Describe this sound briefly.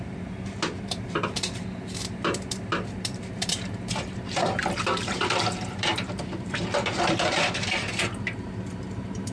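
A knife scraping a whole milkfish over a metal basin in a sink.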